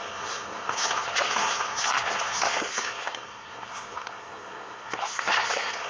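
Hooked carp thrashing at the surface close to the bank, splashing in two bouts: a longer one of about two seconds starting a second in, and a shorter one of about a second near the end.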